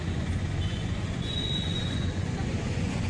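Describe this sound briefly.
Busy street ambience.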